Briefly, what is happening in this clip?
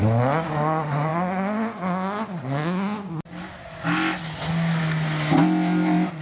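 Historic rally cars, among them a Mk2 Ford Escort, driven hard one after another on a gravel stage. The engine notes rise and fall again and again as the drivers change gear and lift for the bends.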